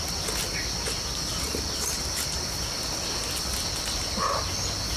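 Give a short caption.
Dry wild vine strands rustling and scraping as they are handled and split by hand.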